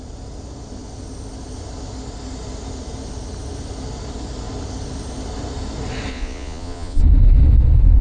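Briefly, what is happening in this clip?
Gravity-feed airbrush spraying thinned paint at low air pressure: a steady hiss that slowly grows louder.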